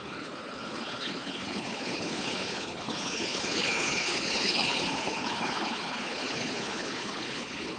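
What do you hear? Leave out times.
Street traffic: a city bus's engine running close by with a steady low hum as it pulls away.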